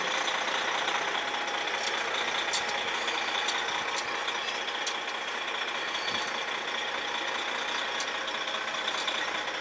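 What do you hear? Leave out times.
The diesel engine of a 1996 Freightliner FLD120 grain truck idles steadily.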